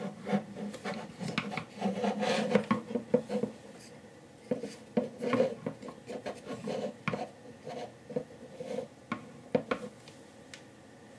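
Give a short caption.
Hands fitting 3D-printed plastic microscope stage parts together: irregular clicks, taps and rubbing of plastic parts and metal fixings.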